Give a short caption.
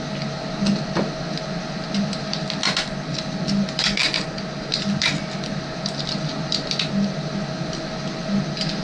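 Scattered light clicks and taps at irregular intervals.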